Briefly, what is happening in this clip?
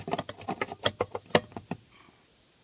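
Intermittent handling noises.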